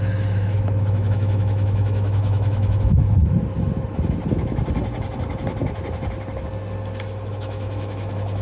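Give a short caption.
Coloured pencil scratching and rubbing on sketchbook paper as it shades, over a steady low hum.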